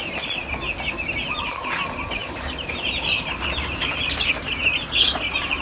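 A flock of young chicks peeping continuously: a dense chatter of many short, high chirps overlapping one another.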